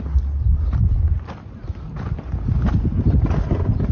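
Wind buffeting the phone's microphone in a heavy, uneven low rumble, with irregular footsteps on dirt ground.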